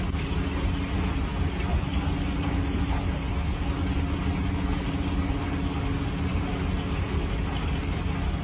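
Dump truck engine running steadily with the tipper bed raised, a constant low drone.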